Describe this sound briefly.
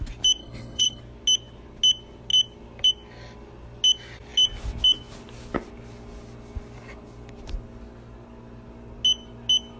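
Handheld Meterk EMF meter beeping.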